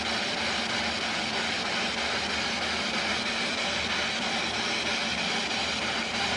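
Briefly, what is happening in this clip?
Spirit box sweeping through radio frequencies.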